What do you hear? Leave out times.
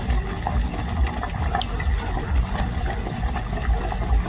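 Liquid running steadily with many small ticks in it, over a low, uneven rumble.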